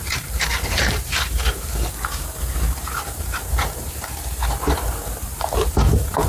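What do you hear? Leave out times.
Homemade detergent-activated slime being stretched, kneaded and pressed with the fingers, giving soft sticky clicks and squelches.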